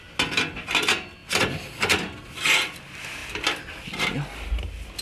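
Ratchet wrench tightening the fastening on a Roush axle-back exhaust, in a series of irregular raspy strokes, about two or three a second.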